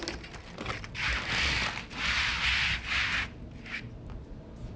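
Stiff plastic drainage mat (Schlüter TROBA-PLUS 8G) being slid and pressed flat by hand, a scraping rustle in two long strokes about a second in, then a brief one.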